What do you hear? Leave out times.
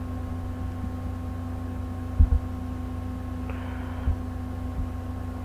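Steady electrical mains hum from the recording chain, with a few soft low thumps scattered through it.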